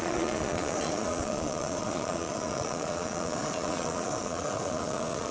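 Steady noise of a grill at work, with steaks sizzling on a ribbed grill pan, and a few light clinks of metal tongs against the pan.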